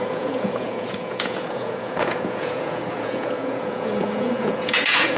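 Classroom room tone with a steady faint hum and a few faint clicks. A brief, louder noise comes just before the end.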